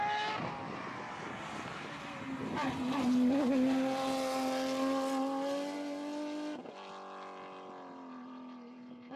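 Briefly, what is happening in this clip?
Porsche 997 GT3 rally cars' flat-six engines at high revs.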